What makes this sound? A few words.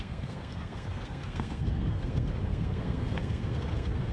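bird, vehicle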